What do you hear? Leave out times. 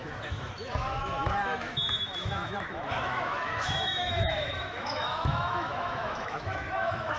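Indoor volleyball being played in a large echoing hall: repeated sharp smacks of the ball being passed, set and hit, short high sneaker squeaks on the court floor, and players' voices calling over one another throughout.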